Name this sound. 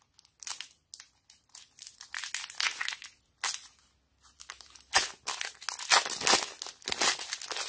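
plastic bag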